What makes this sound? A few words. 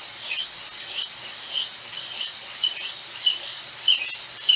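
drill and hone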